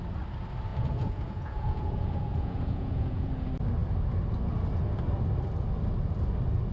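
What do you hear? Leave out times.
Cabin running noise of a Circumvesuviana ETR 211 electric train in motion: a steady low rumble of wheels on the track.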